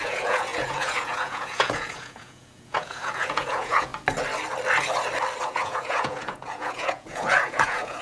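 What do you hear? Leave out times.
Wooden spatula stirring hot caramel in a ceramic frying pan.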